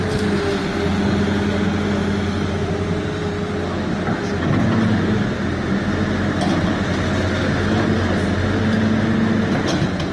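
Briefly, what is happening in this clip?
Caterpillar hydraulic excavator's diesel engine working under load during demolition, a steady engine note that rises and wavers as the arm and bucket move, with occasional knocks of masonry and rubble.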